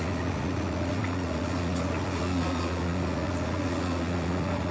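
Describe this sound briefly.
Wheel loader's diesel engine running hard as the loader pushes a heap of rock and dirt with its bucket.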